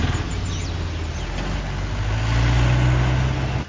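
Small three-wheeled goods carrier's engine running as it drives along the street, getting louder a couple of seconds in, then cut off abruptly just before the end.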